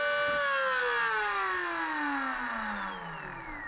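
Brushless electric skateboard motors driven by a FOCBOX Unity dual motor controller whining at a steady pitch, then cut about half a second in and spinning down, the whine falling steadily in pitch and fading. It is the end of an 80-amp open-loop thermal test.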